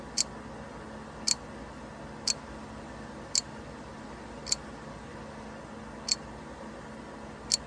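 Mexican jumping beans ticking against a clear plastic box as the moth larvae inside flick the seeds: seven sharp little clicks, about one a second, unevenly spaced.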